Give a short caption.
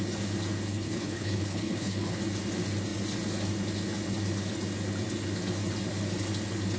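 Old washing machine running with a steady low motor hum that holds unchanged throughout.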